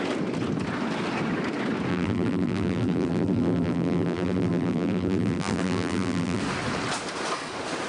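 Wooden roller coaster train rumbling along its wooden track, with wind buffeting the microphone. About five and a half seconds in comes a sharp clank, then lighter clattering as the train slows into the station.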